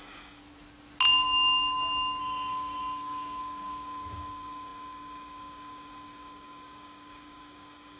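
A small meditation bell or singing bowl struck once about a second in, ringing with a clear high tone that fades slowly over several seconds.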